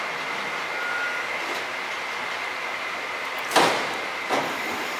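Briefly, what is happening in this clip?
Steady shop noise with a faint high whine and a few sharp knocks.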